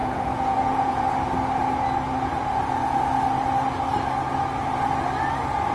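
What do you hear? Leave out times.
Running noise of a Shonan-Shinjuku Line electric commuter train: a steady hum with a few fixed pitches over an even rumble of wheels on rails, with no change in speed.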